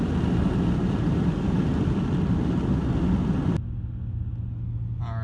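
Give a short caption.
BMW 335i's twin-turbo N54 inline-six, fitted with upgraded 19T turbos and running on E85, pulling at full throttle in third gear from about 2,000 rpm.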